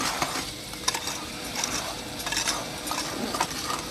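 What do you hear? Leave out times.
Wire whisk stirring a dry flour and cocoa mix in a ceramic bowl: faint, irregular ticking and scraping of the wires against the bowl.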